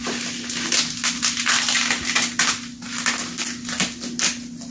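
Packaging crinkling and rustling in quick irregular crackles as a wrapped item is handled and pulled at.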